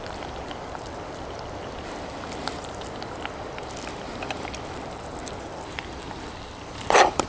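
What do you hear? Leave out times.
Mostly quiet, with faint ticking from the cast iron pot over the fire.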